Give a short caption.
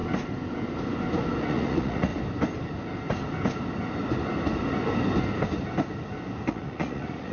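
Electric commuter train passing close by over a level crossing, wheels clattering rhythmically over the rail joints, while the crossing's warning bell rings steadily.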